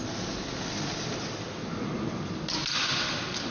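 Two sharp clacks of bamboo kendo shinai striking each other about two and a half seconds in, ringing briefly in a large hall, over the hall's low background noise.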